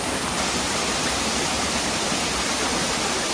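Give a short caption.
Shallow stream running over rocks in small cascades: a steady, even rush of water.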